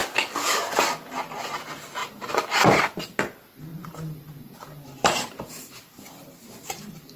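A deck of tarot cards and its cardboard box handled by hand: light rustling and clicks, then a sharp tap about two and a half seconds in, the loudest sound, followed by a few quieter taps.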